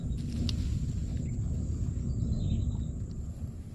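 Low, rough rumbling noise on an outdoor microphone, with a faint steady high-pitched whine above it that stops about three seconds in.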